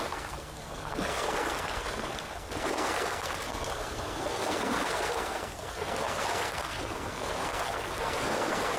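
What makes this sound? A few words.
sea waves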